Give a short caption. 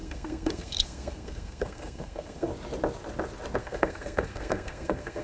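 Small hand screwdriver driving small screws through the plastic sleepers of a model railway point into the baseboard: faint, repeated scratching and squeaking with many small clicks.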